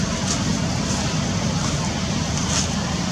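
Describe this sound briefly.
Steady low rumble under an even hiss, with a few faint high ticks.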